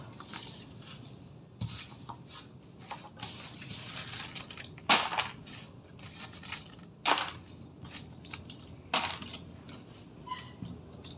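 Pieces of cut-up CD being handled on a tabletop: small plastic clicks and rustling, with three loud sharp clacks about two seconds apart.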